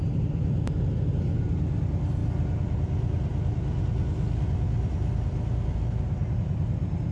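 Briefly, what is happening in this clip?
Steady low rumble of a semi-truck's engine and road noise, heard from inside the cab while driving.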